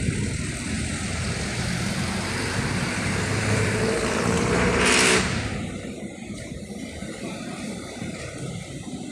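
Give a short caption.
Street traffic: motor vehicle engines running and revving close by, their pitch shifting throughout.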